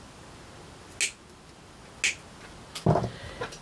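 Two sharp clicks about a second apart, from small hard craft items being handled on a work table, then a brief low handling sound about three seconds in.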